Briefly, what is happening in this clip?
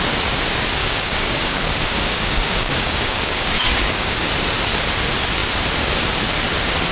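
Steady hiss of the recording's background noise, with no speech.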